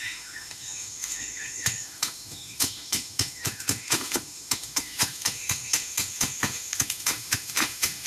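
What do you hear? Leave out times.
Bolo machete chopping and whittling a wooden stick into a skewer.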